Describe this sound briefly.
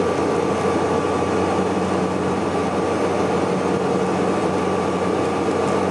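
Cabin noise of a Saab 340B twin turboprop (General Electric CT7 engines with propellers) in flight on descent: a steady engine and propeller drone with an airflow hiss.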